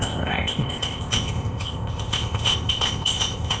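A metal spoon clinking and scraping against the inside of a small glass jar as dirt-and-water paint is stirred. The taps ring briefly and come faster and louder in the second half, a sound the painter calls funny.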